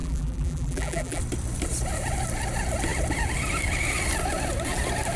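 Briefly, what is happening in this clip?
Radio-controlled scale truck's electric motor and gears whining, the pitch wavering up and down with the throttle.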